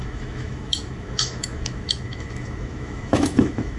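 A bayonet's spring release catch being pressed and let go, with a few small metal clicks. Near the end come two louder knocks as the metal scabbard is handled against the cardboard box.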